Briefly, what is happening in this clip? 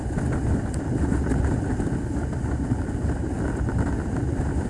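Motorcycle engine and wind noise while riding.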